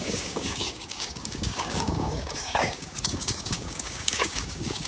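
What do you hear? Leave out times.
Bully-breed dogs and a person running over dry grass and dirt: a quick, irregular patter of paws and footsteps scuffing the ground.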